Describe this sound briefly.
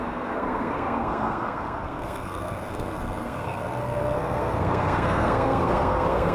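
Riding noise from a mountain bike rolling on asphalt: wind rumbling on the bike-mounted camera's microphone with tyre and road noise.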